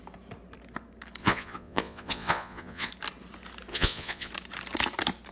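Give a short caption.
Cardboard Topps hanger boxes of baseball cards being torn open, and the cellophane-wrapped card stacks inside crinkling in the hands. It comes in irregular bursts of tearing and rustling with scattered clicks.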